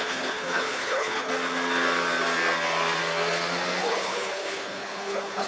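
A motor vehicle's engine running steadily as it passes, a hum that holds one pitch for about five seconds and then fades.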